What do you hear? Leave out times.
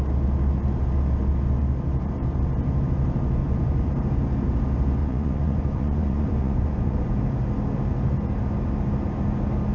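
Light aircraft engine, a Tecnam P2002 JF's Rotax 912, turning its propeller. It starts abruptly.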